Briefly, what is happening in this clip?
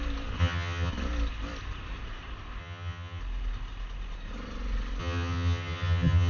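Dirt bike engine being ridden on a rough trail, its pitch rising and falling as the throttle opens and closes, over a heavy low rumble.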